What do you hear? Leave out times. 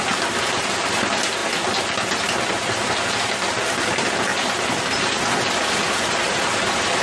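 Heavy wind-driven hail pelting the house and yard: a steady dense rush of noise packed with countless sharp ticks of hailstones striking.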